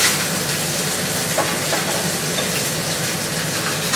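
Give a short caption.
Food sizzling as it fries in a stainless steel skillet on a gas burner: a steady hiss.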